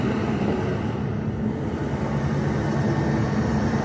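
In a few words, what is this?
excavator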